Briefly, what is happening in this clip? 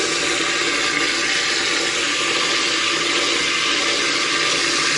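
Garbage disposal running steadily, grinding ice cubes with tap water trickling in. The ice churns to a slush that scours grease and gunk from a slow, sluggish disposal.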